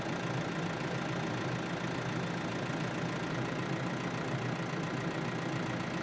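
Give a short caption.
Tractor engine running steadily as the loader tractor carries a hay bale, heard from inside the cab, with a couple of brief rattles.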